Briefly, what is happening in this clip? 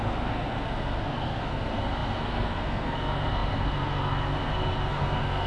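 Volvo articulated lorry's diesel engine running as the rig pulls a loaded low-loader trailer slowly past and away.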